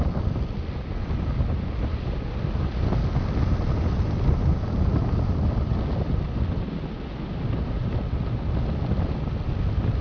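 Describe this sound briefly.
Wind buffeting the microphone of a harness-mounted camera in paragliding flight: a steady, rumbling rush of airflow.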